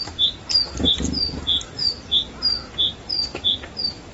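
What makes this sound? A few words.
songbird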